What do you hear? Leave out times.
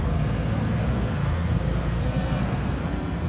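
Street traffic outside.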